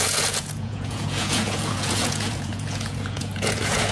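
Plastic packaging crinkling for about half a second, then faint rustling as items are handled, over a steady low hum.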